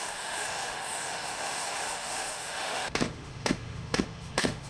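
A steady rushing hiss cuts off suddenly about three seconds in. It is followed by five sharp hammer blows on metal, about half a second apart, as a seized exhaust stud is worked on.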